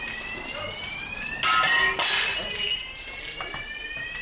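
Window glass of a burning building cracking and crashing out twice in quick succession about one and a half seconds in, with a tinkle of falling shards after. Behind it an alarm sounds in repeated rising sweeps.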